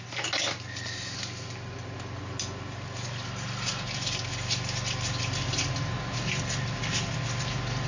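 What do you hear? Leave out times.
Steel parts of a Boxford lathe apron being handled and fitted into its cast-iron housing.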